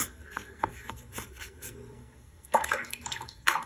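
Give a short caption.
Watercolour brush working wet paint: soft, faint scrubbing strokes.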